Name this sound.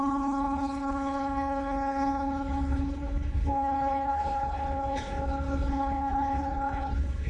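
train horn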